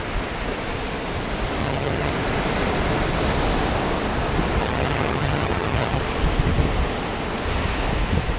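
Sea surf breaking and washing up the shallows of the beach: a steady rush of waves, with gusty low rumble underneath.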